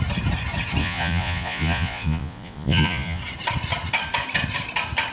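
Wire balloon whisk beating egg whites in a stainless steel bowl: a rapid, steady clatter of wire against metal, cutting off suddenly near the end.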